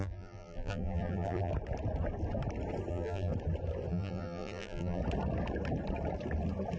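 Underwater noise picked up through a camera housing: a loud, muffled low rumble with scattered small clicks and knocks, dipping briefly twice.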